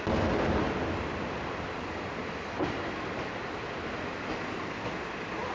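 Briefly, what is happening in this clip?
Aerial firework shell bursting.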